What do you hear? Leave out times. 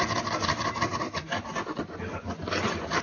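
Scottish fold kitten scrabbling about inside a cardboard box, its claws and fur scratching and rubbing against the cardboard in a rapid, continuous scraping.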